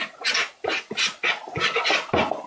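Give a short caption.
Pastel stick scratching across pastelmat in quick, short, faint strokes.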